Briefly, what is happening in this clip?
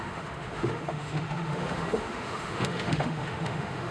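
Steady low hum of a small fishing boat's engine, with wind and water noise around the hull.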